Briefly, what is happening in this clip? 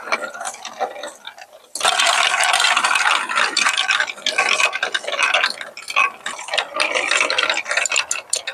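Plastic balls rolling and clattering down the plastic chutes of a building-block marble run, a dense rolling rattle full of clicks as they knock against the curves and each other.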